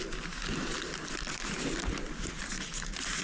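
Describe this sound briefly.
Crinkling and rustling of a white bag being handled and wrapped around a dead gray squirrel, with many small crackles.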